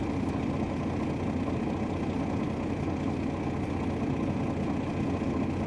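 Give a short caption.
The Detroit Diesel Series 60 inline-six diesel of an MCI D4500 coach running steadily with no revving, heard from inside the bus.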